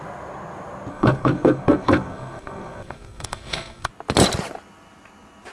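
Metal door knocker rapped five times in quick succession on a panelled front door, followed about two seconds later by a few sharper clacks, the loudest about four seconds in.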